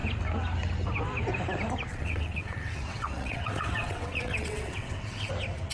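A flock of hens clucking softly while feeding, a scatter of many short, high calls over a steady low hum.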